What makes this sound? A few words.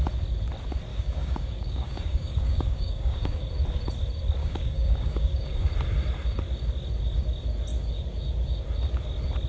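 insect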